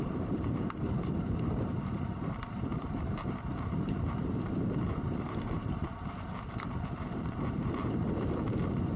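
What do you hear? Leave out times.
Steady low rumble and rush of wind on a handlebar-mounted GoPro Hero 2 as a bicycle rolls along a paved path, mixed with tyre and handlebar vibration noise, with a few faint knocks from bumps in the path.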